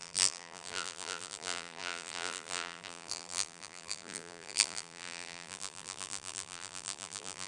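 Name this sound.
sanding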